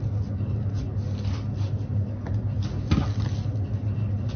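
Soft squishing and light patting of wet wholegrain bread dough being stretched and folded by hand on a wooden worktop, with a couple of faint soft slaps, over a low steady hum.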